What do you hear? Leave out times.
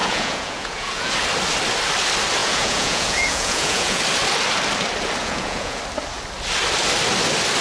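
Sea waves breaking and washing in at the edge of a pebble beach.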